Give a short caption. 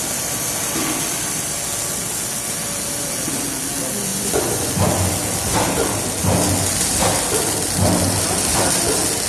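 Automatic exhaust-pipe welding machine's torches arc welding a pipe joint.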